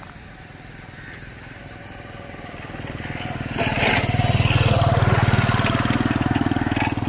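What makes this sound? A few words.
motorcycle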